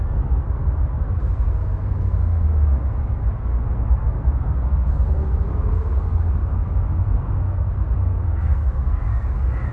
Nordviertel, Essen, Deutschland - essen, thyssen-krupp, fallow ground
In einem ehemaligen Industrieareal der Firma Thyssen-Krupp nahe einem altem Förderturm. Derr klang von Krähen in dem verlassenen Gelände und in weiterer Entfernung der Klang eines ferngesteuerten Fahrzeugs mit elektrischem Motor.
Inside a formerly industrial used areal of the company Thyssen-Krupp near an old shaft tower. The sound of crows and in the distance the high pitch signal of an remote controlled electric motor car.
Projekt - Stadtklang//: Hörorte - topographic field recordings and social ambiences
16 April 2014, 16:30